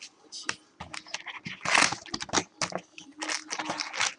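Trading-card packaging being torn open and handled: irregular crackles, crinkling and tearing of wrapper and cardboard, with a louder rip about two seconds in and a run of crinkling near the end.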